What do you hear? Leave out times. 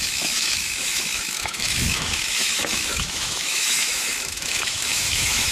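Mountain bike descending a muddy, rooty forest trail: tyres rushing over dirt, chain and frame rattling with sharp knocks over bumps, and the freehub ratchet clicking while the rider coasts.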